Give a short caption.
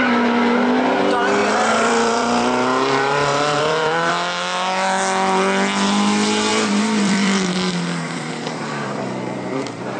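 Race car engine working hard through a cone slalom.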